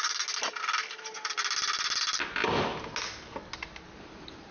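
Small carbide scraper rasping old glue and dirt off a table's particle-board edge in quick, faint strokes that stop about halfway through, followed by two sharp knocks.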